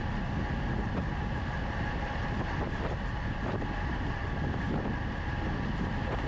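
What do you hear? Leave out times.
Steady rush of wind on the microphone, with road noise, from a road bike descending at speed.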